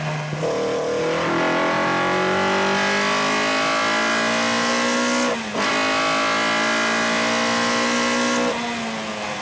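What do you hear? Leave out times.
Open-cockpit race car's engine at full throttle, its note climbing through the revs and cut by short dips at several gear changes.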